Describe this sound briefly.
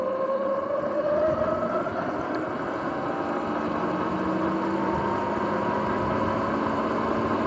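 Sur-Ron X electric dirt bike's motor whining under wind and tyre rush.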